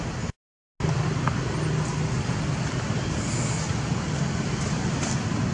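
Steady low outdoor background rumble, like distant traffic, broken by a split-second dropout to silence just under half a second in.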